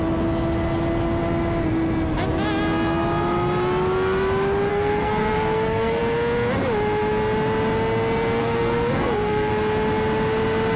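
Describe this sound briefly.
Inline-four sport-bike engine running at highway speed under a steady rush of wind.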